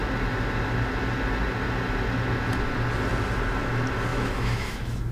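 Small ceramic space heater's fan running faintly on after the heating element has cut out: a steady whir with a thin whine. It stops about five seconds in as the heater shuts itself off at the end of its cool-down run.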